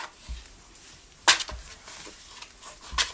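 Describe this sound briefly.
Two kittens scrabbling inside a cardboard box: irregular scratching and scraping of claws on the cardboard, with scattered sharp knocks as they tumble against its sides.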